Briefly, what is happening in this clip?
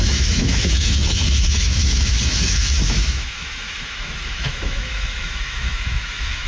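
Steam hissing loudly from a small 0-4-0 saddle-tank steam locomotive, over a low rumble.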